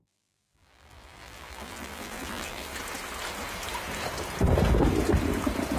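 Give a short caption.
Heavy rain fades in after a moment of silence and grows steadily louder.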